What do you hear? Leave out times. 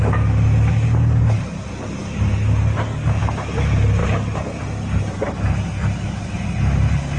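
Lifted Toyota Tacoma pickup's engine running under load while rock crawling. The revs swell and ease off again and again as it climbs over boulders.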